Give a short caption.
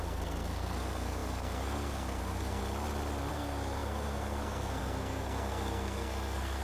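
Paramotor engine running in flight, its pitch dipping and rising several times as the engine speed changes.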